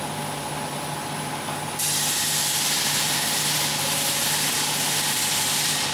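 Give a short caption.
Hurco VMX64/40T vertical machining center powered up, with a steady hum and a faint whine.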